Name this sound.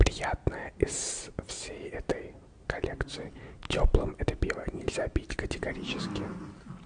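whispering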